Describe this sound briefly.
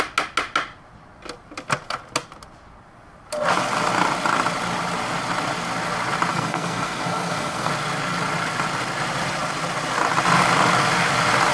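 A few sharp plastic clicks as the lid goes back onto a food processor bowl.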